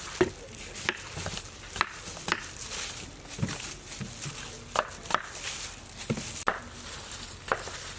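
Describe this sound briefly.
Knife chopping peeled green papaya on a wooden chopping board: sharp knocks of the blade hitting the board, about a dozen, spaced irregularly with short pauses and sometimes in quick pairs.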